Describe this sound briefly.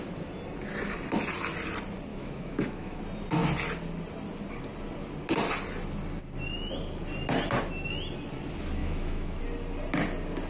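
A metal spoon spreading a thick ricotta and spinach filling in a metal baking pan: irregular sharp taps and clicks of the spoon against the pan, with soft scraping and squishing of the filling.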